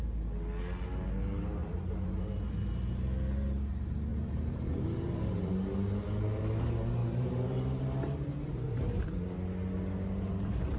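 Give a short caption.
Modified cars with loud aftermarket exhausts revving and accelerating hard one after another, heard from inside a following car. The engine pitch climbs and drops repeatedly.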